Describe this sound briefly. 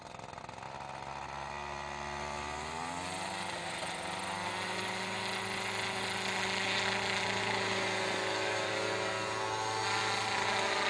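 A sprayer's motor running low and steady.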